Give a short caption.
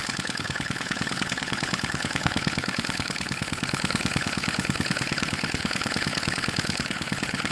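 Sai Hu V1-45 flame-licker (vacuum) model engine running with a fast, steady mechanical clatter.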